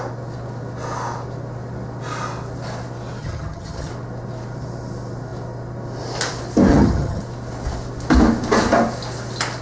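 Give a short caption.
A broom sweeping hay across a hardwood floor: scattered rustles and scrapes, with several hard knocks on the floor.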